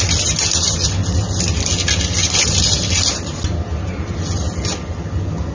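Dry crackling rustle of a red onion's papery skin being handled and peeled off with a kitchen knife, loudest for the first three seconds or so, then quieter, over a steady low hum.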